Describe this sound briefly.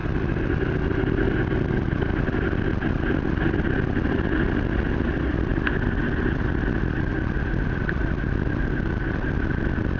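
Steady vehicle running noise at an even speed on a wet dirt road: engine, tyres and wind blending into one constant drone with no change in pitch or level.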